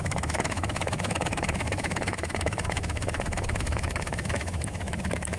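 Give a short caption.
3D-printed pop-pop boat's steam engine running: its thin metal diaphragm keeps up a rapid, steady stream of clicks as the boat putts along.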